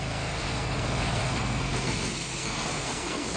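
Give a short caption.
Honda petrol engine of a pressure washer running steadily while its high-pressure water jet hisses against a motorbike, rinsing off the foam.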